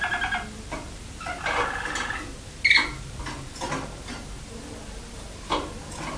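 Waterslager Malinois canaries singing in short rolling phrases, one near the start and another about one and a half seconds in, with a single sharp note about two and a half seconds in. Between the phrases come scattered ticks and taps from the birds moving about the cage.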